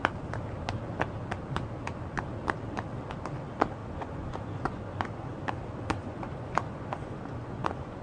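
Bubbles of a large butterfly-shaped silicone pop-it fidget toy being pressed in one by one by a finger: faint, sharp pops at an even pace of about three a second.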